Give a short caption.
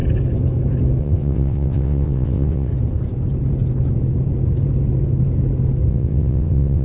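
Steady low hum, with faint scratches and occasional light ticks of a steel pick scraping hardened grease and dirt off a brass clock-movement plate.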